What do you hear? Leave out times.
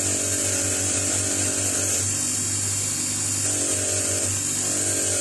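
Bench grinder running with a wire wheel, a rusty toothed pipe-wrench jaw held against it and wire-brushed: a steady motor hum under a loud, hissing scratch of wire on steel. The motor's tone wavers as the part is pressed on and moved.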